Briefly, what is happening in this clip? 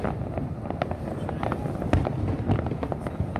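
Aerial fireworks display: a dense, unbroken run of sharp bangs and crackles from shells bursting overhead.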